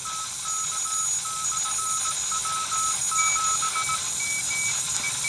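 Morse code (CW) tones from a PreppComm MMX Nomad HF transceiver's speaker, keyed dots and dashes over steady band hiss. One station's tone keys until about three and a half seconds in, and a second, higher-pitched station overlaps it and carries on to the end.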